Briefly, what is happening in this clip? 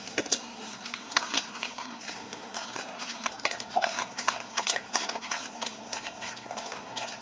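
Great Dane puppy chewing raw chicken backs, the bones crunching and cracking in a run of irregular, fairly faint clicks.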